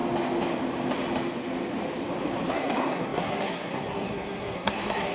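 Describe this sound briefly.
JNR 485 series electric multiple unit running past a station platform: a steady hum with repeated clicks of the wheels over the rail joints.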